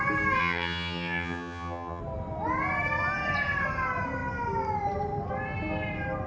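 Two cats yowling at each other in a standoff: long, wavering yowls that rise and fall in pitch, the warning threat calls that come before a cat fight. One yowl fades out about a second in, a second long one starts about two and a half seconds in, and a third begins near the end.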